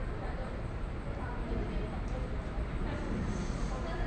in the Platform, Sony PCM D50 + Soundman OKM II
北投區, 台北市 (Taipei City), 中華民國, 31 July 2013, 21:22